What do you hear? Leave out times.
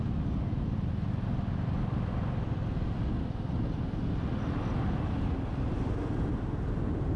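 Steady wind rush on the microphone and road noise from riding along a road at speed, with other traffic around.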